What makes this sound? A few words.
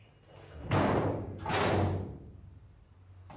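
bang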